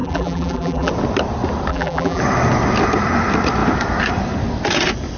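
Pro Boat Recoil 2 RC boat's brushless motor whining at a distance, with a faint steady high tone for a couple of seconds in the middle; the owner says it has no power on an old, worn-out battery. A few sharp clicks throughout, loudest in a short cluster about five seconds in.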